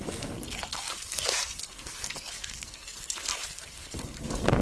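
Kayak paddle strokes: the blades swish through the water and water trickles and drips off them, coming in swells every second or two, with the loudest stroke near the end.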